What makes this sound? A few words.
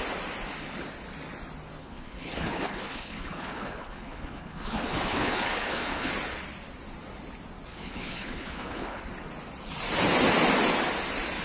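sea waves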